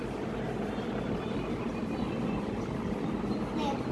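Steady background noise with a low hum and no distinct event.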